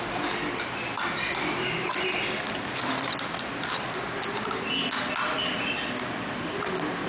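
Handling noise from a string of plastic LED fairy lights: a few irregular light clicks and taps over a steady hiss.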